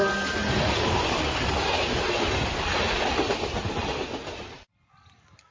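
A train passing close by: steady rumble and clatter of wheels over the rails. It cuts off suddenly about four and a half seconds in, leaving faint open-air background.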